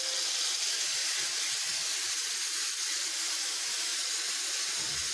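Wet onion-garlic-spice paste frying in hot oil in a steel kadhai, a loud steady sizzle, with a few faint low knocks from the spatula stirring it.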